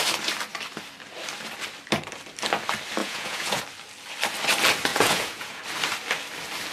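Bubble wrap and plastic packing crinkling and rustling in irregular bursts as a cardboard shipping box is handled and pulled free of it, with a soft knock about two seconds in.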